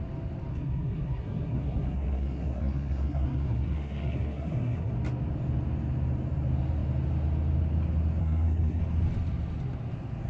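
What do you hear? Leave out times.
Large highway coaches as a Scania multi-axle overtakes a sleeper bus: a heavy, deep engine rumble throughout, shifting in pitch now and then, with horn toots.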